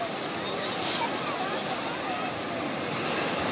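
Sea surf breaking and washing up the beach in a steady roar, with faint, indistinct voices of bathers calling out over it.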